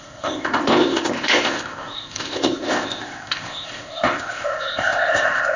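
Chickens clucking, with a rooster crowing one long call about five seconds in. There are a couple of sharp knocks about a second in.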